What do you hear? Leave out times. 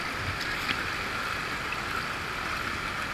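Steady rush of flowing river water.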